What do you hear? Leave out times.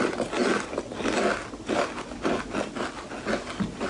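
Two people biting into and chewing crisps.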